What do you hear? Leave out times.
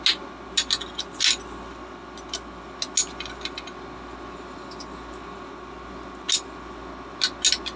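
Scattered sharp clicks and light metallic taps of small wrenches and spray-gun fittings being handled and set down, in short clusters with quiet gaps between.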